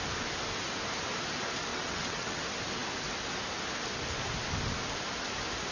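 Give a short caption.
Steady heavy rain falling: an even hiss of rainfall with scattered drop ticks.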